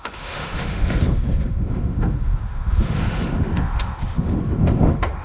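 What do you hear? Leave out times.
A heavy maple log being levered and rolled off a pickup's tailgate onto wooden log skids: repeated loud wooden knocks and thuds with scraping and clatter between.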